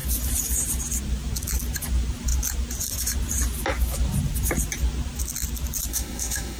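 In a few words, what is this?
felting needle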